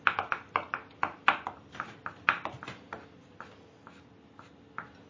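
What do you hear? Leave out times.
Kitchen knives chopping boiled potato into small dice on wooden cutting boards.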